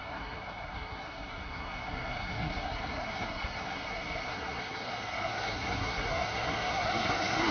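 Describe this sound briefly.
CSX double-stack freight train approaching behind diesel locomotives, growing steadily louder, with a whine of several steady tones over the engine rumble.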